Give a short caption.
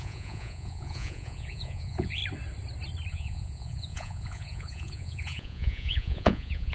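Small rowboat being paddled across a lake.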